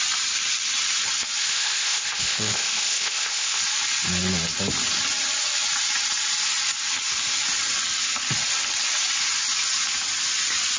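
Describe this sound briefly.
Strips of meat frying in oil in a pan over a portable gas burner: a loud, steady sizzling hiss.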